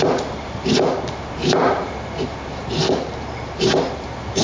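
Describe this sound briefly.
Kitchen knife slicing a cucumber on a wooden cutting board.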